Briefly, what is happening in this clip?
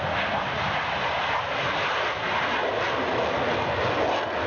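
A General Dynamics F-16 Fighting Falcon's jet engine at full takeoff power as the fighter lifts off after a very short takeoff roll and climbs away: steady, loud jet noise.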